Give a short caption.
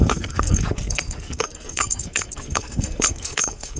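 A running dog's strides through dry grass, heard through a GoPro strapped to the dog's chest.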